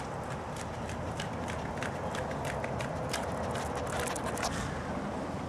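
A toy poodle puppy and its walker running on pavement: a quick run of sharp, light clicking steps that comes closest and loudest about four and a half seconds in, over a steady outdoor hum.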